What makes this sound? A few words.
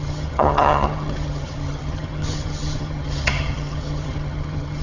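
rolling pin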